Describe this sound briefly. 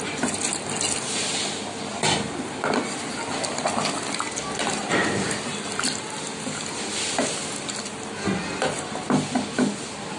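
Water poured into a metal pressure cooker of curry, splashing and dripping, while a wooden spoon stirs and knocks against the pot a dozen or so times.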